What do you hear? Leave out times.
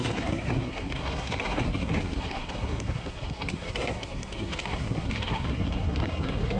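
Mountain bike riding down a dirt forest trail: wind buffeting the microphone over a low rumble of tyres on dirt, with frequent clicks and rattles from the bike over bumps.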